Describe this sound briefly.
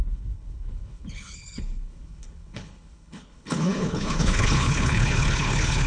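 Massey Ferguson 3095 tractor's six-cylinder diesel being started on the key, powered through its newly fitted battery isolator switch. Knocks and clunks come first as the cab is climbed into, with a brief high tone.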